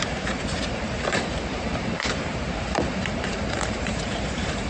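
Fox Proframe full-face mountain bike helmet being handled and pulled on: a few short clicks and taps, the two sharpest about two and three seconds in.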